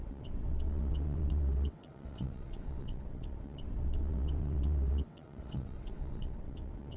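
Inside the cabin of a Suzuki Ignis Hybrid, its 1.2-litre four-cylinder engine restarts from idling-stop through the ISG starter-generator as the brake is released, then pulls away smoothly with little noise or vibration. The restart is heard in repeated takes, each cut off suddenly. The turn signal ticks steadily throughout.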